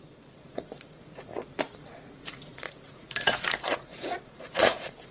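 Close-miked wet eating sounds of a mouthful of king crab meat soaked in creamy Alfredo sauce: a few sharp mouth clicks about a second apart, then a thick run of sticky smacking and sucking a little past halfway, loudest near the end.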